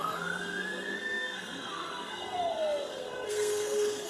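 Police siren giving one slow wail. It rises in pitch for about a second and a half, then falls back and settles on a steady low tone near the end.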